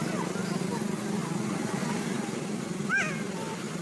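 A macaque gives a short, high squeak that rises and falls in pitch about three seconds in, after a few fainter squeaks near the start, over a steady low background rumble.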